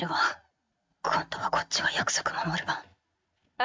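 Japanese anime dialogue: a character speaking in two short phrases, the second longer, with a brief pause between.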